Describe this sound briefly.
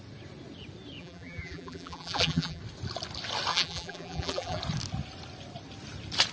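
Cast net being dipped and swished in pond water: irregular splashes and sloshing, several separate bursts.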